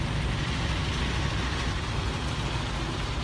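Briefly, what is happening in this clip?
Automatic car wash heard from inside the car's cabin: a steady rush of water spraying over the windshield and body, over a continuous low rumble.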